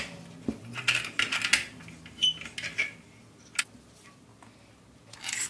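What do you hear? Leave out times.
Small metal and plastic parts of a vintage Nylint toy roadster clicking, clinking and rattling as they are handled and fitted together, with wheels being pushed onto the axles. The sound comes in several short clusters with quiet gaps between.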